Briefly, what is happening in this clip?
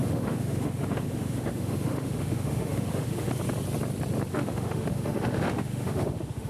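Royal Enfield Hunter 350's single-cylinder engine running steadily under way, with wind buffeting the microphone.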